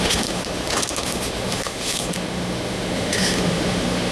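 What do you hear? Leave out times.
A steady mechanical hum and hiss with a constant pitched drone throughout.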